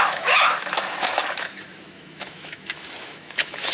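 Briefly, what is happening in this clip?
Plastic parts of a disassembled See 'n Say toy being handled, with many sharp clicks and knocks, over a muffled voice that is not clear enough to make out words.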